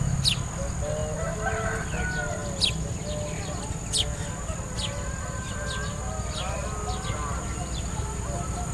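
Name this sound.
rooster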